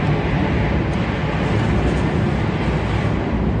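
Steady, loud background rumble and hiss of a metro station, with faint voices.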